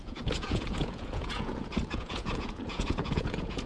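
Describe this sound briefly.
Cube Stereo 120 Race 29 full-suspension mountain bike rattling down a rough dirt trail: tyres on dirt and roots, chain and frame clattering in a steady stream of small knocks over a low rumble.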